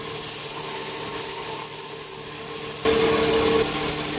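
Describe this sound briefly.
Electric wood lathe running with a steady hum as a rosewood bowl spins and is sanded by hand.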